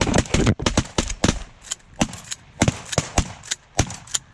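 Several hunters' shotguns firing a rapid volley of about twenty shots, some loud and close, others fainter. The shots come close together at first and spread out toward the end.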